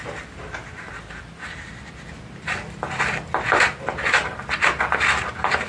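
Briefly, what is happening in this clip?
Putty knife scraping and smearing joint compound into the corner joint of a gypsum cornice, in short irregular strokes.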